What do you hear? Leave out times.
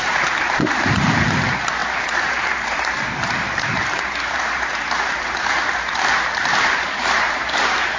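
Audience applauding.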